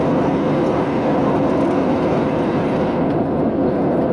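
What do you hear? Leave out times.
Steady cabin noise of a passenger jet in flight: an even rush of engine and airflow heard from inside the cabin, with a faint steady hum under it.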